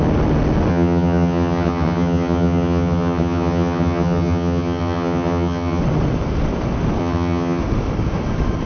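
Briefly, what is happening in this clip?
2017 KTM 250 Duke's single-cylinder engine accelerating through the gears.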